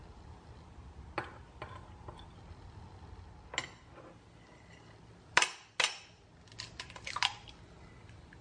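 Metal spoon clinking against a ceramic mixing bowl in scattered sharp taps, with a louder pair of knocks a little past halfway and a quick run of taps near the end as an egg is cracked over the bowl.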